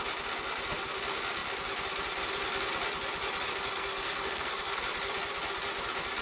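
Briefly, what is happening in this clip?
John Deere L120 lawn tractor engine running steadily at a loud, even level.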